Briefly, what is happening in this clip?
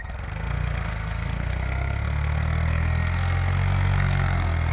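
Eicher 480 tractor's diesel engine running steadily as it pulls a rotary tiller through the soil.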